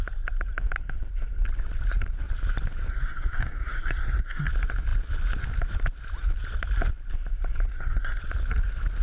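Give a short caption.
Water sloshing and splashing around a camera worn on a swimming dog's back, with a heavy low rumble and constant small clicks and crackles of water hitting the camera.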